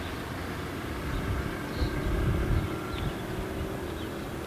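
Steady outdoor background: a low, fluttering rumble with light wind on the microphone, and a few faint high bird chirps.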